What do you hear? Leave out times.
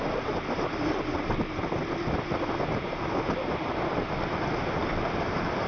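Hard plastic wheels of a Hot Wheels XL pedal go-kart rolling fast on asphalt, a steady rushing rumble mixed with wind buffeting the microphone.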